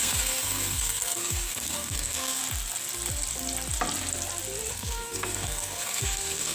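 Marinated chicken pieces sizzling in hot oil and butter in a nonstick pan, with a spatula scraping the pan as the pieces are lifted out.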